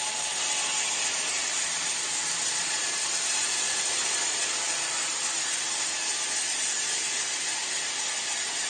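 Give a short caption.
Vertical band sawmill blade running through a mahogany log, giving a steady mechanical cutting noise.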